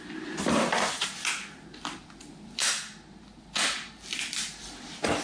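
Paper and plastic packaging crackling and snapping as it is pulled off a charging cable's connector handle: a series of sharp crackles, about six, the loudest about half a second in.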